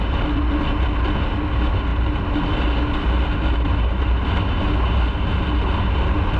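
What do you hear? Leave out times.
Motorcycle running at a steady cruising speed: a steady engine drone with road and wind noise.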